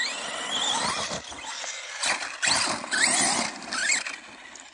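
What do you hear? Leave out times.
Arrma Kraton 4S RC monster truck's brushless motor whining as it revs up and down again and again, with its tyres scrabbling over gravel and wood chips.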